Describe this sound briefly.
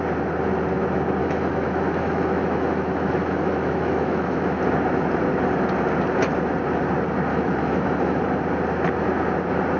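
Steady road and tyre noise of a Suburban flat-towing a Jeep Wrangler on a tow bar, heard at the rear hitch.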